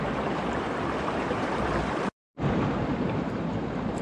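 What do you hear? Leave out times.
River water rushing steadily, cut off by two brief gaps.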